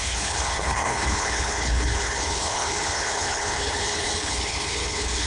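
Electric dog clippers with a number 10 blade and a snap-on guide comb buzzing steadily as they are pushed through a doodle's wavy coat.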